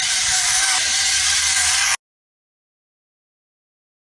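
Steady rushing hiss of outdoor noise that cuts off suddenly about two seconds in, leaving silence.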